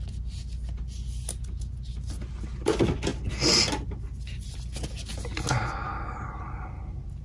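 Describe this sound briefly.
Trading cards being handled and slid about.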